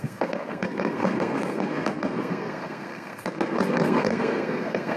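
Fireworks bursting in quick strings of sharp bangs and crackles: one volley, then a second after about a second's pause.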